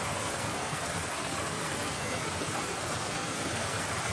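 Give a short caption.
Steady rush of a small forest stream falling between boulders as a little waterfall into a rocky pool.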